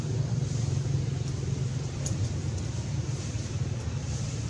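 Steady low rumbling noise with a hiss over it, even throughout, with no distinct events.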